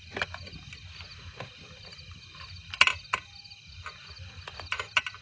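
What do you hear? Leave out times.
A steady, high-pitched, trilling chorus of night creatures.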